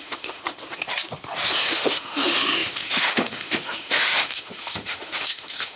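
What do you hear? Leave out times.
Eating sounds of fried rice eaten by hand from steel plates: chewing and mouth smacks with many short, scattered clicks.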